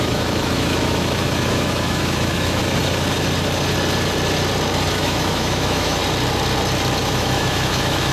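KTM motorcycle engine running steadily at low speed, an even low hum with no revving.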